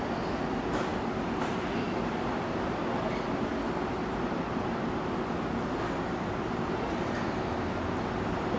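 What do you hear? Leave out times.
Keikyu 1000 series stainless-steel electric train pulling out of the station, with running noise throughout.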